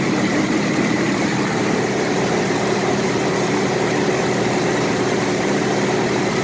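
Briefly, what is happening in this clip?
Single-engine propeller airplane in cruise flight, heard from inside the canopied cockpit.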